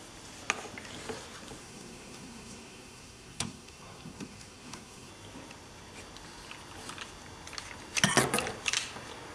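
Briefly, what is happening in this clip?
Scattered small clicks and taps as a hot glue gun and hands work at the plastic frame of a model-railway transfer table, gluing a sensor in place.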